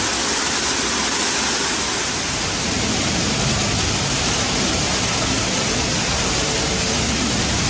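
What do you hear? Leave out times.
Artificial waterfall pouring over rockwork, heard from right beside the falling water: a steady, loud rush of water.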